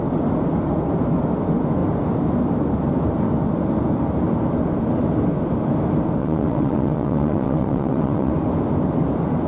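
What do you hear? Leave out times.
Steady engine drone mixed with a rushing noise, unchanging in level and pitch.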